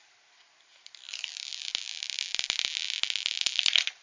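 Clear plastic protective film being peeled off a phone, a crackling hiss full of small sharp clicks that starts about a second in and grows louder toward the end.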